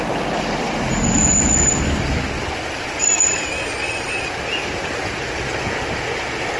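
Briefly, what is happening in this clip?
River water running steadily in a shallow stream.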